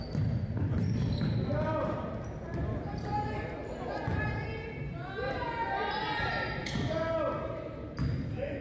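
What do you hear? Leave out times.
Basketball dribbled on a hardwood gym floor, with short sneaker squeaks as players run and cut.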